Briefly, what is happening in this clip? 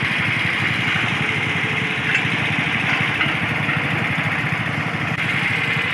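Small engine of a mobile egg-laying concrete block machine running steadily with an even, fast flutter.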